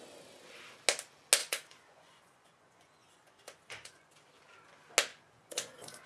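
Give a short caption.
The forge's electric air blower winds down after being switched off.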